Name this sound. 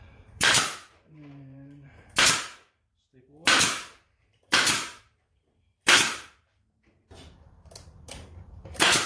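staple gun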